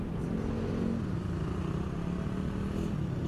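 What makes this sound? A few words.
motorcycle engine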